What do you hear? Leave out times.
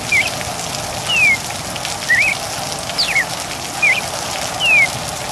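Steady rain with a cardinal singing over it.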